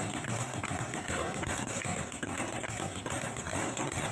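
Speed bag being punched continuously, the bag knocking against its round rebound platform in rapid, even strikes.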